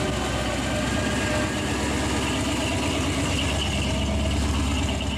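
A drag car's engine idling steadily with a deep rumble as the car rolls slowly past. The engine sound stops abruptly near the end.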